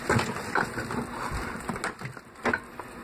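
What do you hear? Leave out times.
Food containers being handled at an open refrigerator.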